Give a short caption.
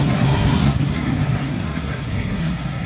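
Harley-Davidson V-twin motorcycles riding past one after another, engines loud and continuous, swelling as each bike goes by, with voices of onlookers underneath.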